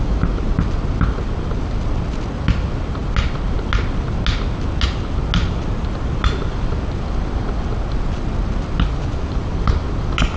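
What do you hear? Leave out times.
Hatchet striking and splitting small pieces of wood on a log chopping block. A run of light, quick taps comes first.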